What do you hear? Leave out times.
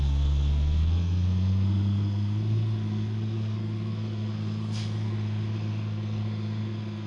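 Heavy diesel truck engines labouring slowly round a steep hairpin, their pitch rising and falling with the revs.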